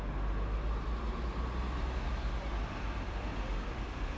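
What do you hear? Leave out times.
City street traffic noise: a steady wash of passing vehicles with a strong low rumble.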